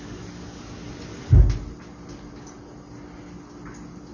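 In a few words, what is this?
water tap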